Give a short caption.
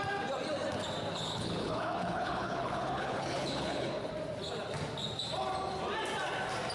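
A basketball game in a large covered hall: the ball bouncing on the hard court amid the shouts and chatter of players and onlookers, echoing off the hall.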